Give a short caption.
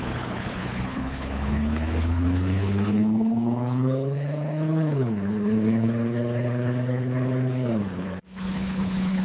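Nissan GT-R's twin-turbo V6 accelerating hard away.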